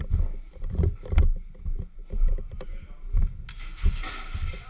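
Irregular knocks and rustling, the sound of a player on the move handling gear, with a louder hissing rustle lasting about a second near the end.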